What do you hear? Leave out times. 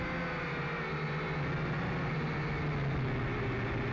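Syma X5C quadcopter's small electric motors and propellers whining loudly.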